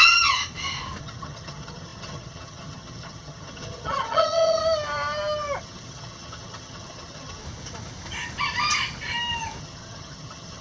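Roosters crowing three times: a short crow just after the start, a long full crow with a drawn-out held note about three and a half seconds in, and a shorter crow about eight and a half seconds in. A steady hiss of rain runs underneath.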